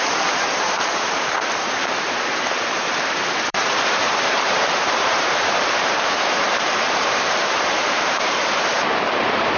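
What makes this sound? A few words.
running water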